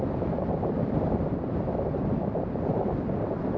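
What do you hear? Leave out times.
Steady low rumble of wind and road noise from a car driving along at street speed.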